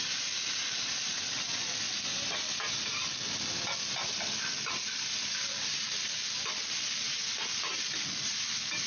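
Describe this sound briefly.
Bean sprouts and greens sizzling in oil on a wide flat frying pan while being stir-fried. A metal spatula scrapes and clicks against the pan at irregular intervals over a steady sizzle.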